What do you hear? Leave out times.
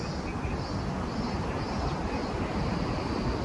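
Steady busy-city street ambience: a dense rumble of traffic and crowd noise.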